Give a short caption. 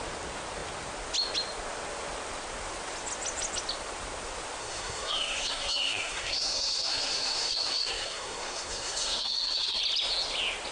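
Birds singing over steady background noise. Groups of three short falling chirps alternate with longer, louder buzzy trills.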